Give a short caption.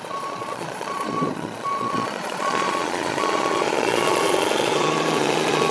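Mack CH613 tractor's diesel engine running as the truck moves off.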